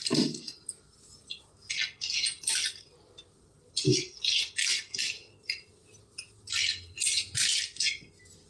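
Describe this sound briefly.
Silicone spatula mixing butter, sugar and egg into a batter in a cut-glass bowl: bursts of quick wet scraping and clicking strokes against the glass, with a few dull knocks.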